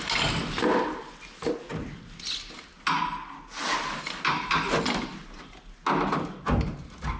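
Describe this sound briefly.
Sheet-metal fender patch panel being pried and pushed up into place over a bus wheel well: irregular thunks, knocks and scraping of metal on metal.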